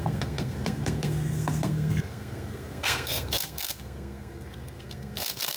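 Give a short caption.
Workshop reassembly of an engine crankcase.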